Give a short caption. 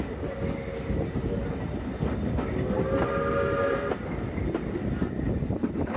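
Riding in a carriage behind two steam locomotives: wheels clacking over rail joints and the running noise growing louder as the train gathers speed.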